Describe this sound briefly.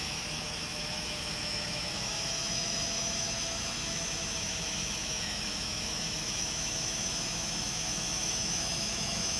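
Kolibri Hellfire quadcopter drone's rotors running in flight.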